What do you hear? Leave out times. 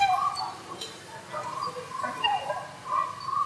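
High-pitched animal squeaks and chirps, repeated throughout.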